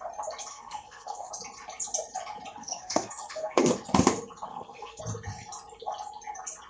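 Onions frying in oil in a kadai on low flame, a faint steady sizzle and crackle. Two soft knocks come near the middle.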